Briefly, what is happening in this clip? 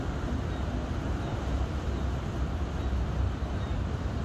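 Niagara Falls roaring close up: a loud, steady rush of falling water and spray with a heavy low rumble, heard from aboard a tour boat.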